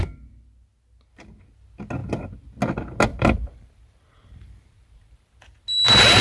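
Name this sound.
power driver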